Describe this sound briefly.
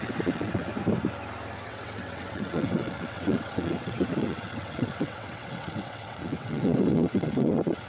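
Farm tractor's diesel engine running steadily under load as it pulls a cultivator through tilled soil, with uneven surging noise over it.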